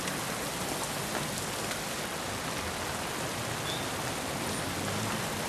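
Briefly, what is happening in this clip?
Steady rain pouring and splashing, a continuous hiss that begins suddenly.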